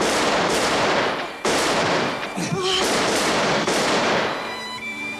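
A rapid string of pistol shots, several within a few seconds, each a sharp crack with a long, hissing tail. Orchestral strings come in near the end.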